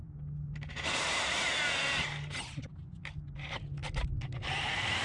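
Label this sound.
electric drill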